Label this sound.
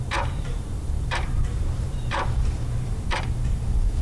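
clock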